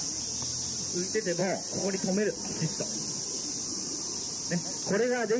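Steady, high-pitched, continuous drone of cicadas singing.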